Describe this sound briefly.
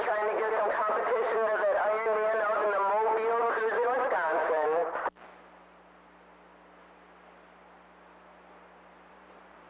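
CB radio receiver hissing with static and a faint hum.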